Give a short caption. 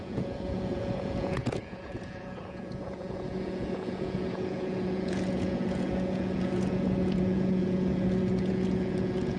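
A steady mechanical hum, like a small motor running, with the crinkling and rustling of a plastic courier mailer and a paper invoice being handled.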